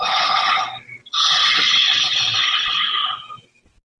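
Ujjayi breath: a man breathing audibly through a narrowed throat, making a hissing rush in the back of the throat. There are two breaths, a short one of under a second, then a longer one of about two seconds that fades out.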